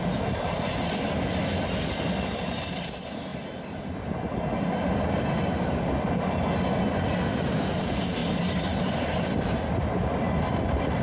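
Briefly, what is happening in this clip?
Empty freight flatcars rolling past on a curve: a steady rumble of steel wheels on rail, broken by short, shrill squeals that come and go as the wheel flanges grind against the rail through the curve.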